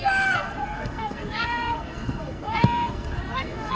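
Women footballers shouting short, high-pitched calls to each other on the pitch, three calls in quick succession, with a single sharp knock about three seconds in.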